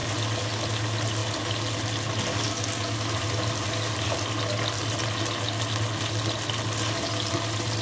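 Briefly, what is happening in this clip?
Hot oil sizzling steadily in a wok as fried chicken strips are scooped out with a slotted spoon, with a few faint scrapes, over a steady low hum.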